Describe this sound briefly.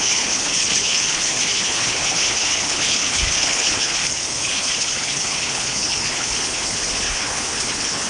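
Heavy rain falling steadily, a continuous hiss.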